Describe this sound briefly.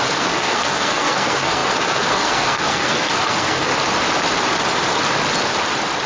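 Shallow mountain stream running over rocks.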